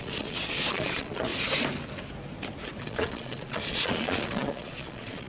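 Fabric car seat cover rustling and rubbing as it is worked down over the plastic headrest shell of a Graco Extend2Fit car seat, with a scatter of light clicks and knocks from handling the seat.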